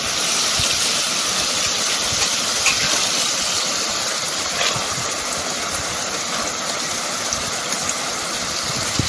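Food sizzling in oil in a pan: a steady hiss, with a few light scrapes of a spatula against the pan.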